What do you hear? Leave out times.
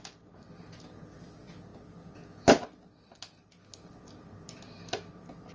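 Sharp, scattered clicks of a screwdriver working the screws out of an Amazon Echo Dot's base, the tip catching and slipping on the screw heads and plastic. Two are loud.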